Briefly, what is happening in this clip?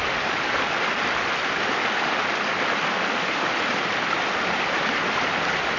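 A small stream flowing, giving a steady, even water noise.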